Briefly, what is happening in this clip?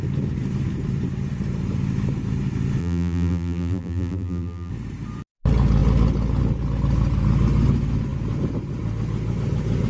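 1956 Ford F-100's 272 V8 idling steadily.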